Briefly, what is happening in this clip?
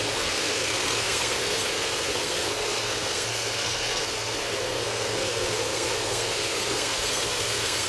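Pavement fountain's many water jets spraying up from the paving and splashing back down, a steady rushing hiss.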